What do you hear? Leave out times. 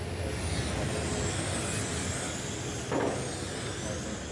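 Electric 1/10-scale RC touring cars racing on an indoor carpet track, their motors giving high whines that rise and fall as the cars pass.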